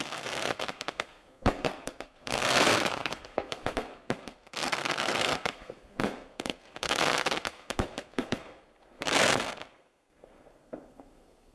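A category 2 consumer firework battery firing shot after shot, about one every two seconds. Each shot is a sharp bang followed by about a second of crackling noise as the stars burst. The firing stops about nine and a half seconds in.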